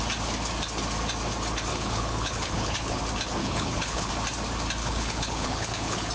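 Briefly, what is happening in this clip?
Fishing boat's engine and deck machinery running steadily, with a low hum under a rushing hiss of wind and water.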